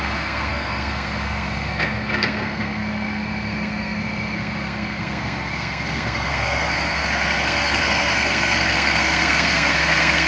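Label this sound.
truck engine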